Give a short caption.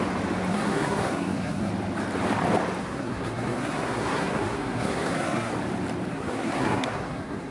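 Wind on the microphone over lake water, with a motorboat engine humming steadily underneath.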